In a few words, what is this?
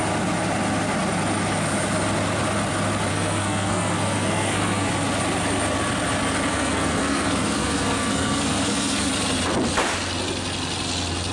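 truck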